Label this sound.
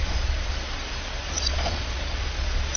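computer mouse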